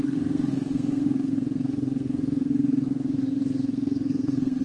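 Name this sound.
vehicle engine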